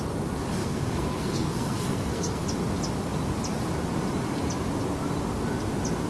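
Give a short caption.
Marsh ambience: a steady low rumble.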